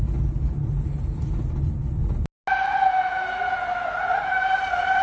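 Low, steady rumble of a car driving, heard from inside the cabin. It cuts off about two and a half seconds in and is followed by a steady high-pitched tone with several overtones, which holds level with a slight wobble.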